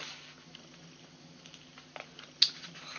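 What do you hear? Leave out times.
Packaging of a tube of oil paint being worked and torn open by hand: a few short crinkles and cracks.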